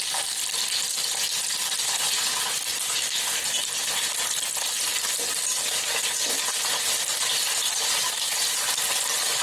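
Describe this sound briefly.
Coated chicken breast pieces frying in hot oil in a pan: a steady sizzling crackle.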